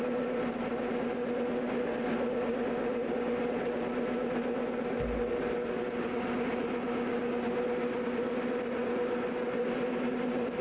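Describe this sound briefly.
Soybean splitting and hull-separating machine running steadily: a motor's constant hum with a rushing rattle of split soybeans pouring down its stainless-steel chute.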